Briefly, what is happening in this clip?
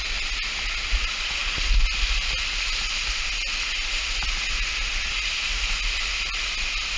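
Waterfall water rushing and splashing right over the camera, a dense steady hiss with a low rumble.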